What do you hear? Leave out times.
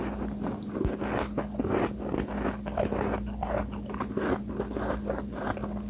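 Shaved ice being crunched and chewed mouthful after mouthful: a dense, irregular run of crisp crunches.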